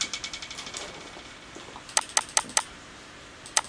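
Computer mouse being used: a quick run of scroll-wheel ticks fading out over the first second, then sharp clicks, four about two seconds in and two more near the end.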